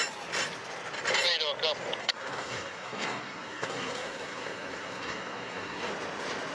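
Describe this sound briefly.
Railroad gondola cars rolling slowly on yard track, pushed by a Brandt hi-rail truck. A faint steady wheel squeal comes first.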